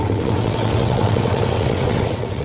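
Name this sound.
truck engine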